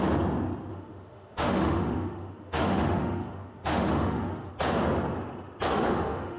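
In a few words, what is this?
pistol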